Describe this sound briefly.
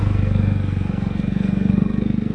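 Belt-drive automatic scooter engine running steadily under throttle.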